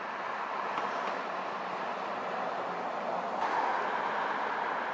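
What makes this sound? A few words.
bus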